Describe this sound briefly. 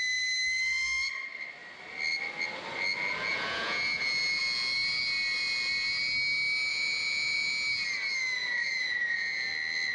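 Small electric blower motor, its speed set by a variac, running with a loud high whine.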